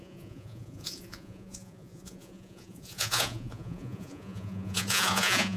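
Duct tape being pulled off the roll: a short rip about two and a half seconds in, then a longer, louder rip near the end.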